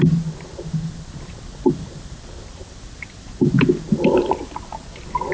Asker, Norway, contact mic on pole base